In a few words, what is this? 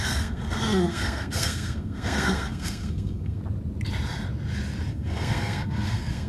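breathing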